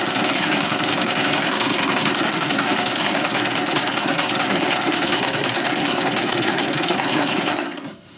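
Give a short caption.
Success Lucie four-thread overlocker (serger) running at speed, stitching and trimming the edge of sweatshirt fabric with a fast, even rattle.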